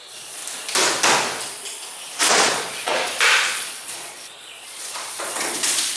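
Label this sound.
cardboard box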